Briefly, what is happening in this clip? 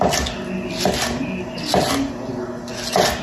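Kitchen knife chopping leafy greens on a wooden cutting board.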